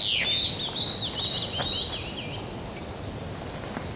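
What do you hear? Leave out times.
A songbird singing in two bouts of quick, repeated falling notes.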